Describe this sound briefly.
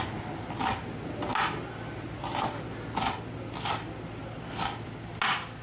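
Chef's knife chopping vegetables on a wooden cutting board.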